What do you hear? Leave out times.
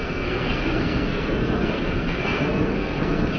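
Moscow Metro trains at an underground station platform.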